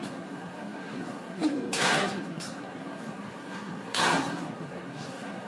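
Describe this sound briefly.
Mourners doing matam, beating their chests in unison with their palms.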